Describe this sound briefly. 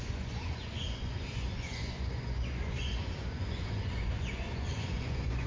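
Outdoor ambience.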